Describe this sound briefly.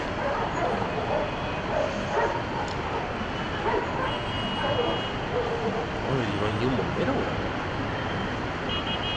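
Distant city ambience: a steady background hum with faint voices.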